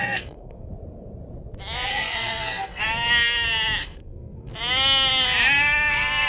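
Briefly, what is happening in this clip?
Long-tailed goral calling.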